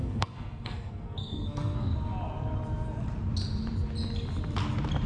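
Two sharp smacks of a volleyball about five seconds apart, with brief high sneaker squeaks on a gym floor in between.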